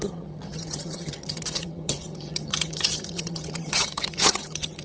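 Booster pack wrapper being crinkled and torn open: a quick run of crackles that grows busier from about halfway, over a faint steady low hum.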